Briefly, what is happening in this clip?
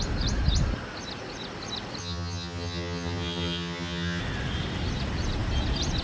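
Small birds chirping in rapid repeated trills and crows cawing a few times over a steady low rumble.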